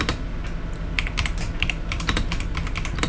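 Computer keyboard being typed on: a run of quick, uneven keystrokes over a low steady hum.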